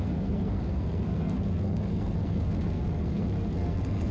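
Cabin noise inside a Boeing 737-800 with its CFM56 jet engines running: a loud, steady low rumble of engines and airflow.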